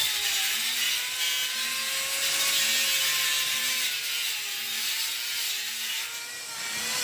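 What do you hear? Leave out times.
Electric cutter machine cutting wire mesh: a high motor whine that sags under load and picks up again.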